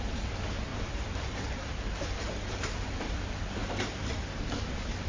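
Steady summer rain falling, an even hiss with a low rumble underneath, and now and then a sharper single drop striking close by.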